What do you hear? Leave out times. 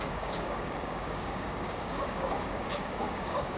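Passenger train running, heard from inside the carriage: a steady rumble and rattle of the moving train.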